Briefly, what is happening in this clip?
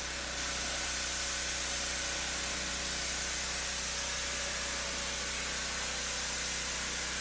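Gas-engine pressure washer running steadily under load, with the hiss of the water jet on the deck boards.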